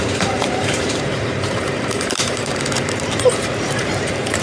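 Dry birch bark being handled and bent into place: a few scattered light crackles and clicks, with one sharper click about two seconds in.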